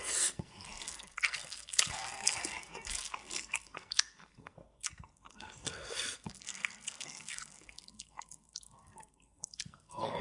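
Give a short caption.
Close-up eating sounds of a man slurping up jjajangmyeon noodles in black bean sauce and chewing them wetly. Several long slurps stand out.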